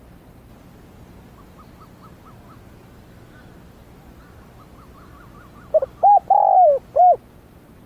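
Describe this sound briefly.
Spotted dove cooing.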